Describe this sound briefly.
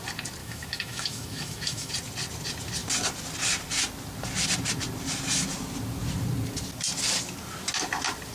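Ratchet and socket working loose the fill plug on a Honda S2000 transmission: irregular sharp metallic clicks and clinks of the tool and plug.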